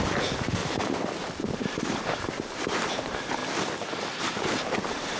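Footsteps through snow and heather on open moorland, an irregular stride of roughly two steps a second over a steady hiss.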